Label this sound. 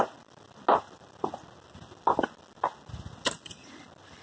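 taps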